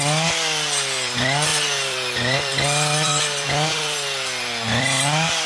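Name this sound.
brushcutter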